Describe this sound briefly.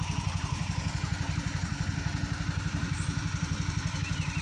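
An engine idling steadily with a fast, even chug that does not change.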